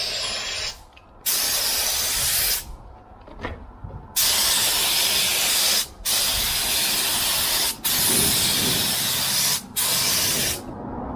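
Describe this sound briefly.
Top-loading spray gun spraying a light first coat of top coat onto a tractor wheel rim.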